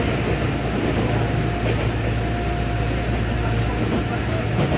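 Interior running sound of a Tokyo Metro 16000 series electric train: a steady low rumble of wheels on rail under loud, even air-conditioning noise. A faint steady whine sits over it for the first few seconds.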